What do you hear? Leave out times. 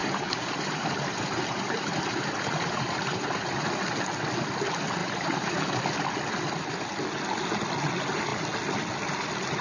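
Shallow creek water babbling steadily as it spills over rocks in a small cascade into a pool.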